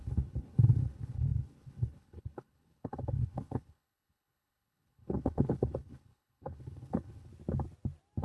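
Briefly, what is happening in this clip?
Wind and handling rumbling on a phone microphone.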